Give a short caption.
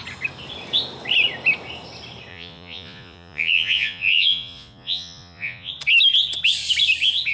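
Caged Burmese-strain red-whiskered bulbuls singing repeated bright warbling phrases with short gaps between them.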